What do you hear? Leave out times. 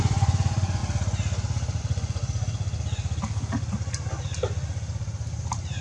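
A motor vehicle engine running at a distance.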